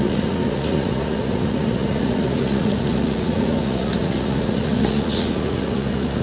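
Steady hum of kitchen machinery running, with a few faint, brief rustles over it.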